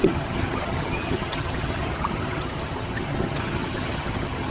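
Water lapping against a fishing boat's hull, a steady wash, with one sharp knock about a quarter second in.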